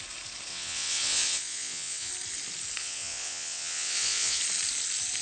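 Salted monkfish pieces sizzling and frying in hot oil in a frying pan, a steady high hiss that swells louder for about a second near the start and again later.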